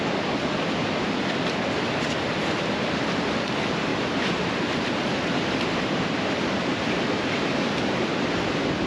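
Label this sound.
waterfall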